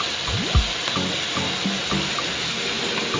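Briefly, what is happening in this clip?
Vegetables sizzling in an aluminium wok over a gas flame with fish sauce just added.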